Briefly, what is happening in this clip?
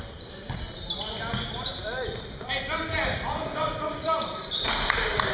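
Basketball bouncing on a gym floor, with a sharp thud now and then, under players' voices in the hall.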